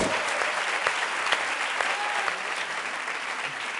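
Studio audience applauding after a joke, the clapping slowly dying down, with a brief low thump at the very start.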